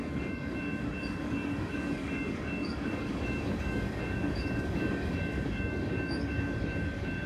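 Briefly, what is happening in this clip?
Freight cars, covered hoppers and tank cars, rolling past close by with a continuous rumble and wheel clatter on the rails.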